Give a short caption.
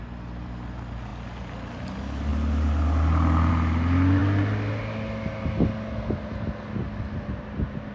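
Sports car engines in several short clips.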